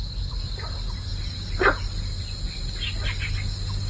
Xiaopingding, Tamsui Dist., New Taipei City - Frog and Birds
Next to the pool, Frog calls, Insect sounds, Birds singing, Binaural recordings, Sony PCM D50 + Soundman OKM II